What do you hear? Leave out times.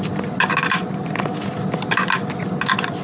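Paper banknotes rustling and clear plastic cash envelopes crinkling as cash is pulled out of them and laid down, with many light clicks and taps.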